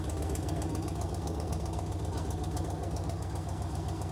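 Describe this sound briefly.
Yamaha XV1900 Stratoliner's air-cooled V-twin engine idling with a steady, even beat.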